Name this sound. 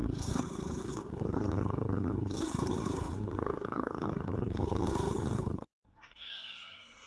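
cat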